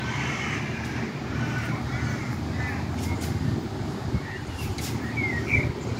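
Distant aircraft overhead, a low steady rumble, with crows cawing now and then. A short bird chirp comes about five and a half seconds in.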